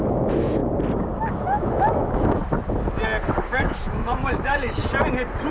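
Strong wind buffeting the microphone aboard a sailing yacht heeled over under full sail: a loud, steady rush. Indistinct voices join in over it during the second half.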